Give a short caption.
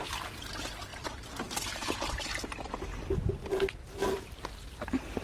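Water running from a rain-water butt's tap into a metal watering can, trickling and splashing.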